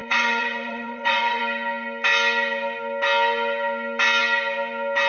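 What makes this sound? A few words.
church bell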